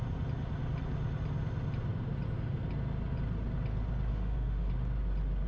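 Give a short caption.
Semi truck's diesel engine running steadily at low speed, a low drone.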